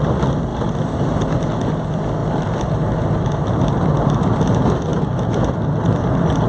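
Steady hiss of a car's tyres on wet asphalt, with the car's running noise, heard from inside the cabin while driving.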